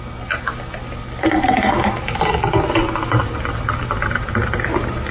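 A quick flurry of light clicks and taps, densest from about one to three seconds in and thinning out after, over a low steady hum.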